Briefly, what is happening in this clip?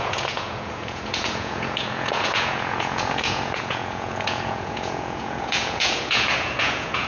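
Dry brush snapping and crackling in irregular sharp cracks.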